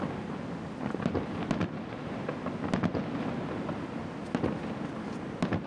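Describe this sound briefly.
Aerial firework shells bursting overhead.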